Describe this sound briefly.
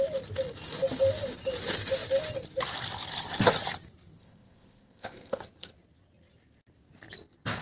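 Several separate stretches of sound.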